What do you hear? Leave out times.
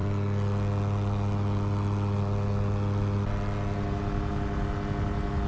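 Paramotor engine and propeller running at full power for a takeoff run, a steady loud drone with many overtones.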